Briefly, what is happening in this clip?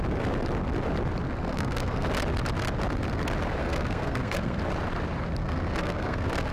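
Motorcycles riding on a rough dirt track: a steady engine rumble under wind noise on the microphone, with a rapid, uneven scatter of clicks and knocks from the corrugated surface.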